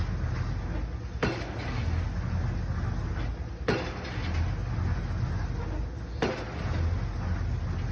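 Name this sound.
pile driver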